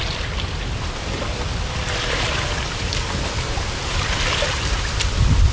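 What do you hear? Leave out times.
Shallow muddy puddle water splashing and sloshing in several short spells as hands grope through it for climbing perch.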